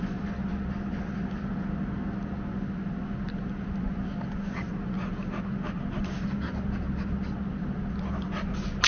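Great Pyrenees puppy mouthing and chewing a fabric toy: soft scattered rustles and small clicks over a steady low hum, with one sharp click about nine seconds in.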